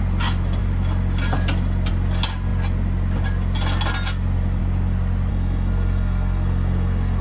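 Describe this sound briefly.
Steady low drone of an engine idling close by, with scattered clanks and knocks as heavy truck batteries are worked loose and pulled from the battery box.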